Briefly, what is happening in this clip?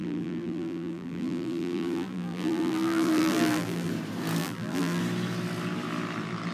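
Engines of 570-class UTVs racing, with revs rising and falling.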